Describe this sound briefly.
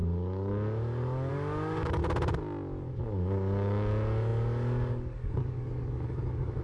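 Car engine accelerating hard, its pitch climbing steadily.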